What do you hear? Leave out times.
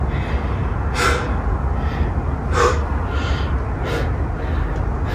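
A man breathing hard during a set of burpees.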